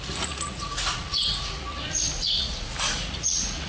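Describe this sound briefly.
A small bird chirping.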